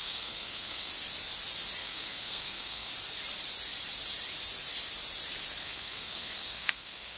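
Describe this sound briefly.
Steady, high-pitched chorus of insects shrilling in the vegetation.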